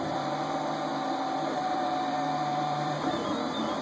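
Robo 3D printer running a print: its stepper motors whine in steady tones that change pitch as the print head moves, over the steady hiss of its cooling fan. The lowest tone stops about three seconds in.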